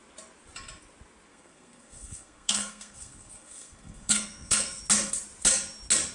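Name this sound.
hammer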